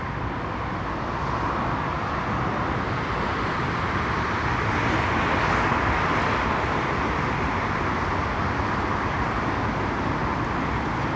Contención Island Day 24 outer southwest - Walking to the sounds of Contención Island Day 24 Thursday January 28th
The Drive Moor Crescent High Street Grandstand Road
Joggers stepping off into the road
to avoid passing close
Very wet underfoot
A mixed flock of gulls
a low flying flock of geese
presumably Canadas
A flock of redwing
in roadside trees as I return
North East England, England, United Kingdom